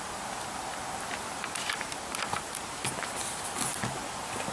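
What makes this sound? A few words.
footsteps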